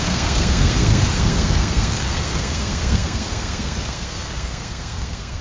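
Rain falling steadily, with a deep rumble of thunder about half a second in; the sound fades out toward the end.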